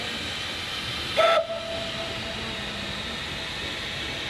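A narrow-gauge steam locomotive gives one short toot on its whistle about one and a half seconds in. The tone trails off over the following second, over a steady hiss.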